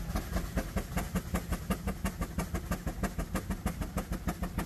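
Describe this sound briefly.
Antique engine running with a steady, even beat of exhaust pulses over a low hum.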